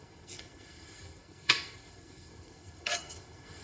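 Kitchen knives cutting fresh coconut meat on a wooden chopping board, with two sharp knocks of a blade on the board, the louder one under two seconds in and a weaker one about three seconds in, over a low steady hum.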